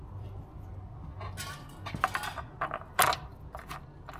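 Light metallic clinks and clicks of nuts and washers being handled and set onto the studs of an outboard's water pump housing. Several come in quick succession from about a second in, the loudest a little past the middle.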